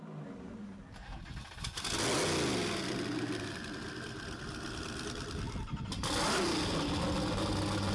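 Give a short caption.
Supercar engines revving and accelerating hard in a string of separate clips, including an Aston Martin Vantage S and an SSC Ultimate Aero.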